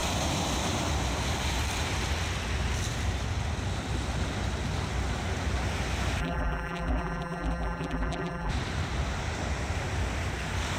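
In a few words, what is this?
waves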